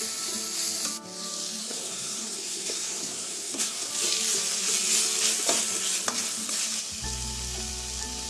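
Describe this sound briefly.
Chopped vegetables sizzling in hot oil in a stainless steel kadai while they are stirred and tossed with a spatula, with occasional clinks of the spatula on the pan.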